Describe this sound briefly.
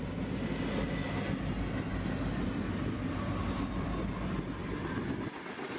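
Freight trains passing behind diesel locomotives, their engines running with a steady rumble and the wheels clicking over rail joints.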